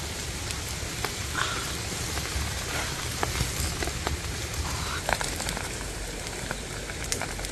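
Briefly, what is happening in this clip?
Open wood fire crackling under chicken wings grilling on a rack of sticks, a steady sizzling hiss with scattered sharp pops.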